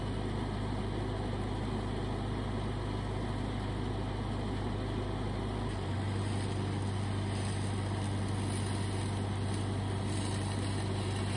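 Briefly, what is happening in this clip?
Lincoln SA-200 engine-drive welder running under welding load, its engine note shifting several times as the spool-gun arc draws current and lets off. The hiss and crackle of the aluminum MIG arc comes in stretches.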